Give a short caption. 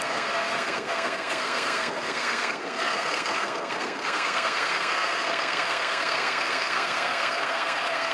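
A heavy diesel engine running steadily, with a steady whine over it.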